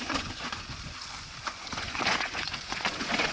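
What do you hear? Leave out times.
Mountain bike descending a rocky singletrack at speed: tyres crunching over loose stones, with many sharp rattles and knocks from the bike and a low rumble underneath.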